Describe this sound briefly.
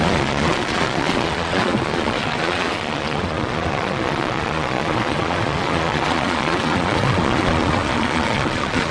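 Seawater rushing and foaming down a narrow rock gully, a loud, close, continuous rush of white water.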